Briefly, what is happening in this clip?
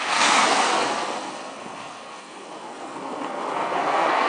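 Ocean surf breaking onto a pebbly, rocky shore.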